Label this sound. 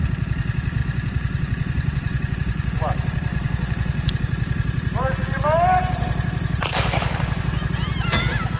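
starting pistol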